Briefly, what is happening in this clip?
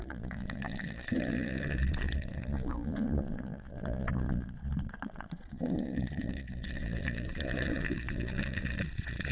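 Muffled water noise on an underwater camera housing.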